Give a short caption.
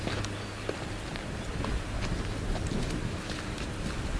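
Wind rumbling on a windscreened microphone, with footsteps on gravel and scattered knocks and clunks as a wooden step stool is carried over and set down beside the truck.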